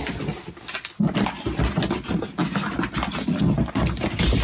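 Cardboard shipping-box flaps being pushed open and handled by hand: irregular rustling, scraping and tapping of cardboard, busier from about a second in.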